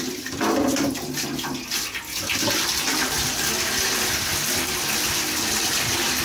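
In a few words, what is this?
running water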